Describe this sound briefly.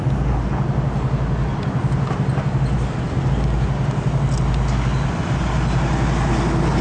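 Steady low rumble and hum of road traffic and running vehicle engines, with no single standout event.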